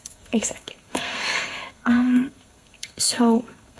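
A woman's soft-spoken, partly whispered speech: a few short quiet words with a long breathy, hissing stretch in between.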